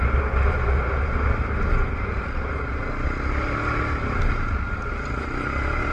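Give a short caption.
Suzuki ATV engine running on a gravel trail, its revs rising and falling again and again with the throttle, over a steady low rumble.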